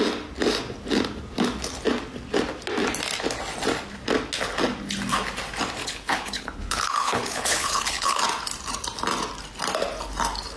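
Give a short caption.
Close-up crunching and chewing of crushed ice.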